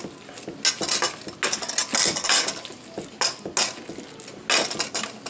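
Ground turkey meatloaf mixture being mixed by hand in a stainless steel bowl, with about nine irregular sharp clatters and squelches as the hands work it and the metal bowl knocks about.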